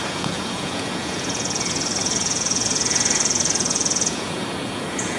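An insect trilling high and fast for about three seconds, then stopping, with one short chirp a second later, over quiet outdoor background.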